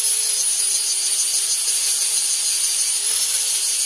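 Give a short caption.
Angle grinder with a flap disc grinding steel held in a bench vise, with a high whine over the grinding noise. It runs in two stretches.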